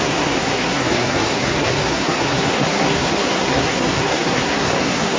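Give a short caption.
A river in flood, its turbulent muddy water rushing steadily past in a continuous, even wash of noise.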